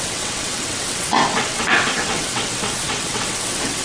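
The blender is switched off; two short knocks about half a second apart, a bit over a second in, as the Vitamix's plastic container and lid are handled.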